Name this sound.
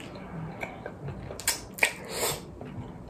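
eating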